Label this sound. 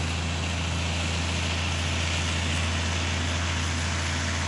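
cane train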